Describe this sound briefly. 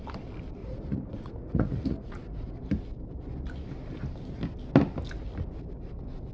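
Eating sounds: hands tearing soft braised pork head meat apart on a plate, with chewing and scattered small clicks and taps.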